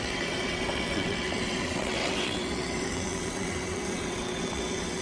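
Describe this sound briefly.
Large home-built model beam engine running slowly with new valves fitted, making a steady hum.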